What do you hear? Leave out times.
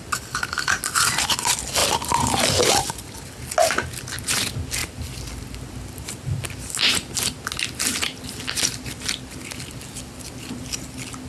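Glossy purple slime being handled in and pulled out of a plastic jar by hand, giving clusters of sticky crackles and sharp clicks with quiet gaps between.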